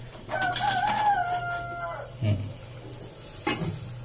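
A rooster crows once: one call of almost two seconds, wavering at first and then held. Then come two short knocks as the glass lid is set onto the aluminium steamer pot.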